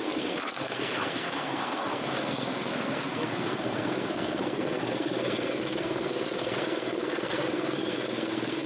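A steady engine drone, running evenly with no revving, with a few faint clicks over it.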